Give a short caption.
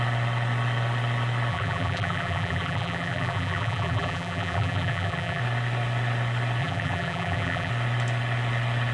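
Marconi 201A vacuum-tube radio turned down low.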